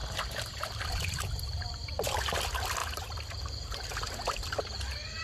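Water sloshing and splashing in a plastic basin as hands rub and rinse fish, with many small splashes and a louder splash about two seconds in.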